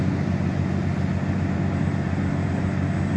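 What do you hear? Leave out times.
Heavy diesel engines of a hydraulic mining excavator and a rear-dump haul truck running steadily in a deep, even drone.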